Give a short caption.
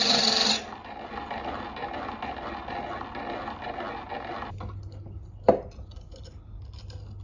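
Small electric grinding wheel running with a steel plane iron held against it, a steady whine with a grinding hiss.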